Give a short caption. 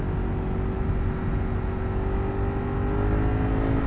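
Ducati 1098's L-twin engine pulling under throttle, with wind rushing past the helmet microphone.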